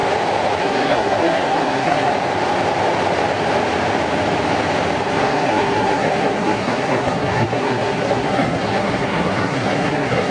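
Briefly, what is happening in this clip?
Passenger train running along the line, heard from inside the carriage: a steady rumble and rush of wheels on rail.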